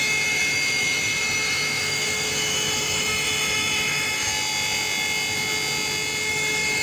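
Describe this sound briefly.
Hydraulic passenger lift's power unit running steadily as the ram pushes the car upward: a constant mechanical whine made of several steady tones.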